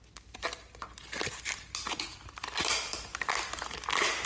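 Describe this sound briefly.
Small plastic beads poured from a plastic bead tray into a glass dish of slime: a few scattered clicks.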